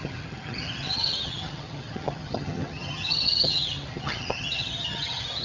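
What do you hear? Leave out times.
Small birds chirping in four short bouts of quick high chirps, faint against a quiet background.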